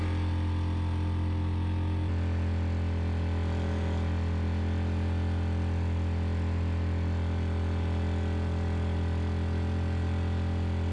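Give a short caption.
Four-stroke outboard motor running steadily at a constant throttle, driving an inflatable boat through the water.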